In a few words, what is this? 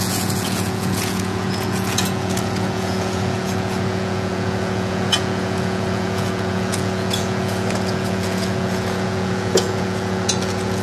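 model kit parts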